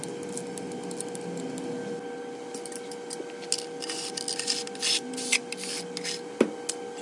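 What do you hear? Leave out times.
Ratcheting wrench clicking in short runs as the oil pump bolts on an LS engine block are snugged down, with a few sharp metal knocks, over a steady faint hum.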